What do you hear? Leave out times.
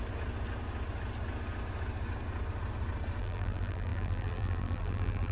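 Semi-truck's diesel engine idling with a steady low rumble that does not rise or fall.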